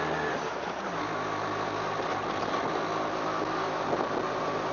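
Auto-rickshaw engine running under way, heard from inside the open cabin. About a second in, the engine note drops a step and then holds steady.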